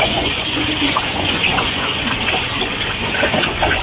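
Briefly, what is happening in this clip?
Water pouring steadily from a pump's return pipe into an aquaponics fish tank, with irregular splashes and slurps as fish take feed at the surface.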